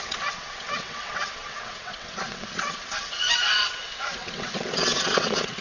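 Geese honking: one call about halfway through and a longer, rougher call near the end.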